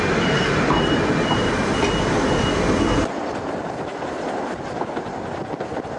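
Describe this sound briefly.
Narrow-gauge steam train of the Isle of Man Railway running along the line: a steady rumble and clatter of the wheels on the rails.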